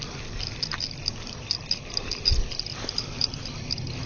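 Spinning reel being cranked to bring in a hooked fish: a low whirr with rod-handling noise, under faint high ticking from insects.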